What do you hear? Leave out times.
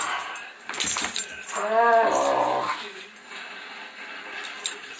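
Two Labrador retrievers play-fighting.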